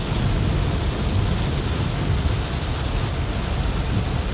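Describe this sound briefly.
Heavy rain drumming on a car's roof and windscreen, heard from inside the cabin as a loud, steady noise with a deep rumble.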